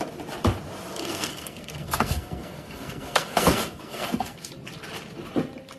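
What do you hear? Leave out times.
Cardboard laptop box being handled, scraping and knocking several times.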